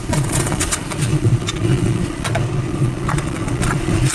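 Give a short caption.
A steady low motor hum, engine-like, runs under light clicks, rattles and rustles of wires and metal as a fluorescent light fixture is rewired and its tubes fitted by hand.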